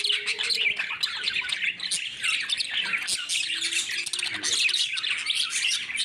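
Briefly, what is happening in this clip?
A flock of budgerigars chattering, with many overlapping chirps and squawks in a dense, continuous warble.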